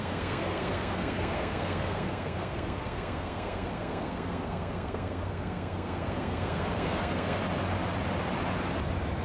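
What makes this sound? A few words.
wind and waves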